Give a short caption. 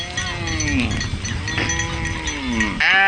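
A herd of cattle and calves calling: several drawn-out calls that rise and fall in pitch. Bells clink among the animals.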